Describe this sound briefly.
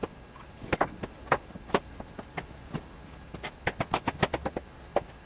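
Kitchen knife cutting peeled potato into cubes on a plastic cutting board: irregular sharp taps and clicks, with potato pieces dropping into a steel pot.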